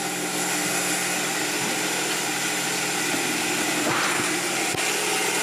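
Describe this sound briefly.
Vitamix blender motor running, grinding granulated sucanat (whole cane sugar) into powdered sugar.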